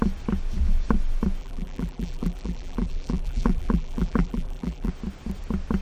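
Quick, regular ticking strokes, about four a second, from hand work on a metal exhaust header pipe.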